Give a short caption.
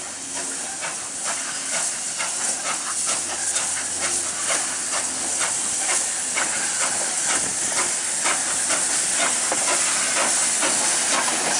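Steam hissing loudly from a steam locomotive.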